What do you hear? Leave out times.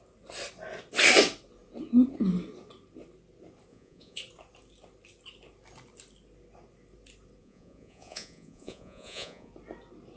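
Mouth sounds of eating ripe mango: soft chewing and sucking on the slices.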